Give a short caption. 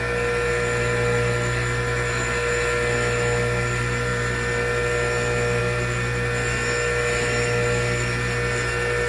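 8-inch bench grinder running steadily at full speed, a level motor hum with several steady tones, while a single-point diamond dresser is drawn lightly across the spinning wheel to true out its radial run-out. A faint high hiss comes and goes over it.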